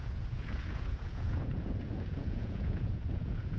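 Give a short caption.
Wind noise buffeting a GoPro's microphone as the wearer slides down a groomed snow slope, with the hiss of edges scraping over the snow.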